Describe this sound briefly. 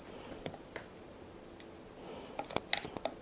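Kitchen knife being drawn through grapes held between two plastic lids.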